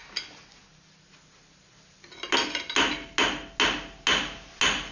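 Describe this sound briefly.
Hammer striking metal: a few light taps.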